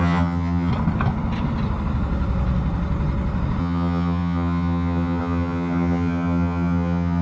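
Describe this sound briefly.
Diesel engines of a Doosan wheeled excavator and a farm tractor running steadily while the excavator digs and loads soil into a trolley, with a few sharp knocks.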